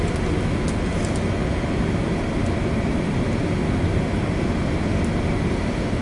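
Steady low rumble of a 1000-foot Great Lakes freighter's engines and machinery heard from up in the wheelhouse, with a few faint ticks.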